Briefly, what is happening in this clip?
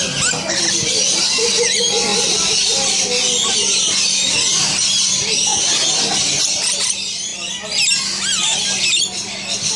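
A flock of rainbow lorikeets screeching and chattering without pause, a dense high-pitched din of overlapping calls, over a steady low hum.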